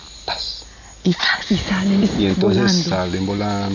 Unnamed Road, Vda. El Trebol, Puerto Guzmán, Putumayo, Colombia - Chingalé en La Sinita
LA SINITA, donde la SIlvicultura es boNITA, silvicultura regenerativa, paisaje sonoro y poética del ciclo de vida del Chingalé, desde su semilla.
April 2018